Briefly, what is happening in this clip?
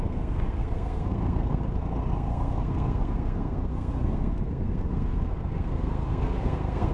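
Motorcycle riding at steady road speed: the engine running under a heavy, constant rumble of wind on the microphone.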